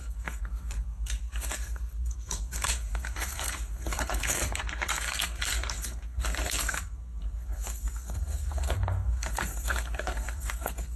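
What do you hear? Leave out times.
Glossy magazine pages handled and turned by hand: crisp, irregular crinkling and rustling of the paper.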